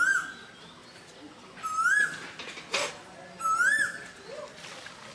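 Male Asian koel calling: three loud rising notes about 1.8 seconds apart, each climbing and briefly holding. A single sharp click falls between the second and third calls.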